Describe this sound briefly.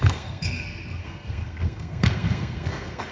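Badminton rally.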